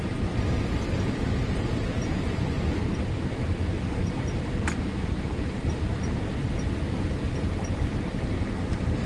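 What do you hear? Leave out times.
Steady cabin roar of a Boeing 787 airliner descending on final approach, engine and airflow noise heard from a window seat over the wing, with faint steady whines.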